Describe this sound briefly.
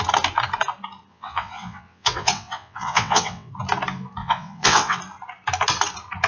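Typing on a computer keyboard.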